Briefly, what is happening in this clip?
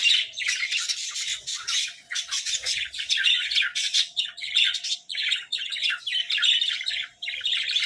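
A flock of budgerigars chattering, chirping and squawking.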